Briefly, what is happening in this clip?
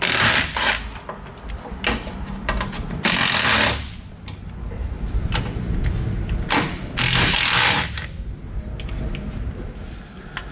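Hand tools and metal parts clicking, knocking and scraping during repair work on a truck's front end.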